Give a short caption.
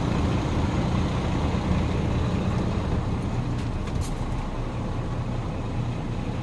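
Scania R420 truck's straight-six diesel engine idling steadily, heard from inside the cab.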